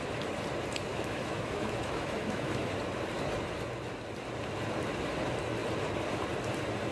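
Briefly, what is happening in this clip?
Steady rain falling on wet dirt ground and into puddles, with single drops clicking now and then.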